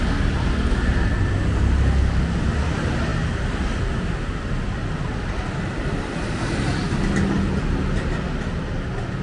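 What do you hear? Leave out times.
City street traffic.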